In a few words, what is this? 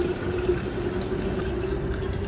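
liquid pouring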